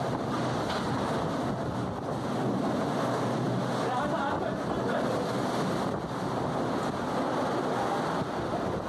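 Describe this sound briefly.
Torrential rain driven by strong gusting wind, a loud steady rush of noise, with wind buffeting the microphone.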